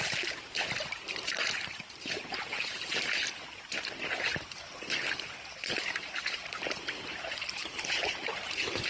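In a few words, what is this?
footsteps in water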